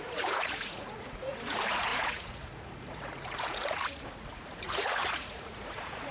Duna River Beach ZOOM0001
vast, Nature, beach, shore, Peoples, water, Humans, waves, Wind, Spring, Ocean, River, sea, soundscape